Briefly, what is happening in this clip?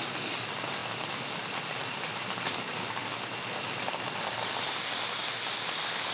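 Steady rain falling fairly hard on a tent pitched without its rainfly, heard from inside the tent.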